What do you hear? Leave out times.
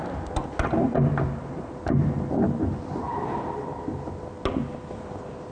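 Steel hand tools clicking, scraping and knocking on a wall-mounted support bolt as it is gripped and tightened with pliers and an adjustable spanner. The knocks are scattered and irregular.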